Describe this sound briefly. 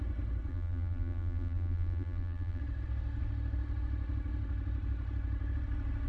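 Ducati Monster R's L-twin engine running at a steady cruising pace, heard from on the bike.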